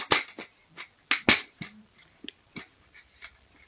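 Plastic Blu-ray case being handled and opened, with a few sharp clicks and snaps: one at the start, two close together about one and a half seconds in, then lighter ticks.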